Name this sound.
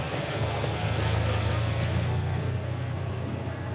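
vehicle engine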